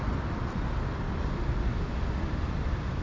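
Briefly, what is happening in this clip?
Street traffic noise with a steady low rumble.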